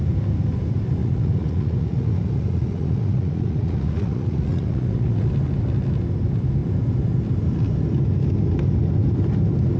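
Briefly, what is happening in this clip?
Airliner cabin noise on the landing roll.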